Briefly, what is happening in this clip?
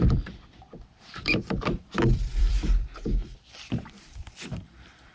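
Irregular knocks and clunks of a fishing rod being handled and lifted out of a rod holder on a boat's gunwale.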